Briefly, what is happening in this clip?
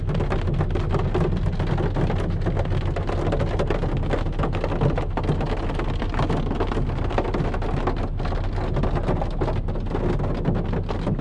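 Heavy rain drumming steadily on a car's roof and windshield, heard from inside the car, with scattered sharper drop hits.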